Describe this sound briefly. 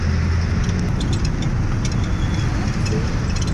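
Steady engine and road rumble of a moving road vehicle.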